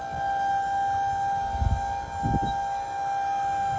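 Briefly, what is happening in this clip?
Electric hydraulic pump motor of a box truck's lift gate running with a steady high whine.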